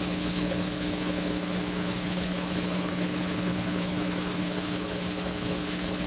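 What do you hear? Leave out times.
Steady electrical mains hum with a faint hiss underneath, unchanging throughout; no live sound of the tractor is heard.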